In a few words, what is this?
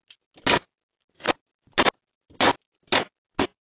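drill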